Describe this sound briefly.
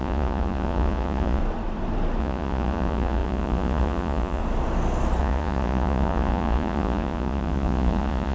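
Steady road noise of a moving car: tyres on the road surface and a low engine hum.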